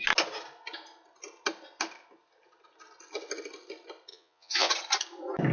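Scattered small clicks and taps of laptop parts being handled by hand: one sharp click just after the start, a few light ticks, then a cluster of clicks near the end.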